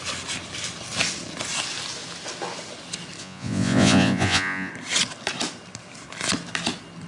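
Pokémon trading cards slid and flicked through gloved hands one at a time, making light rustling and sharp card snaps, which come thicker in the second half. There is a brief low sound about three and a half seconds in.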